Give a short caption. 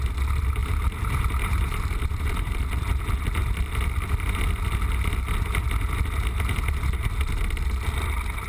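Piper J3 Cub's engine and propeller running steadily at low taxi power, heard from inside the cockpit as a loud, low drone.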